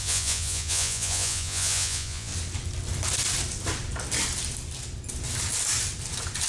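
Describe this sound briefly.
Plastic bouquet sleeves crinkling and rustling in irregular bursts as flowers are handled and unwrapped, over a steady low hum.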